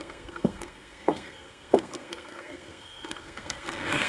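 Footsteps on block paving at a walking pace, a few short knocks about two-thirds of a second apart.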